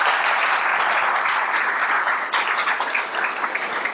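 Audience applauding: a dense patter of many hands clapping, easing slightly near the end.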